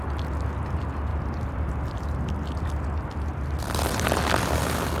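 Beer poured from a can splashing onto grass, starting about three and a half seconds in and fading after a second or so, over a steady low outdoor rumble.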